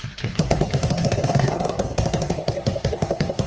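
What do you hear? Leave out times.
Honda CBR250R single-cylinder engine.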